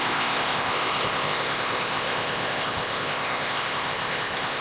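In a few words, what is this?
torch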